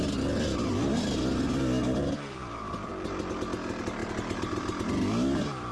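Two-stroke dirt bike engine revving up and down as it is ridden. The revs drop to a lower, steadier run about two seconds in, then rise and fall once more near the end.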